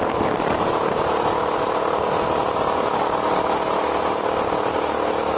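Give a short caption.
Motorcycle engine running under way, with wind rushing past the mirror-mounted camera. The engine note holds steady.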